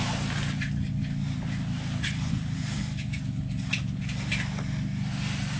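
A steady low mechanical hum with scattered light clicks and scrapes.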